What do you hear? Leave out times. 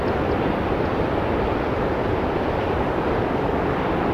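Ocean surf breaking and washing onto the shore, a steady rushing noise with no single wave standing out.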